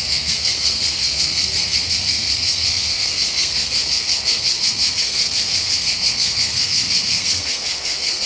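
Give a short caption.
Cicadas singing in a dense, steady chorus: a fast, pulsing buzz.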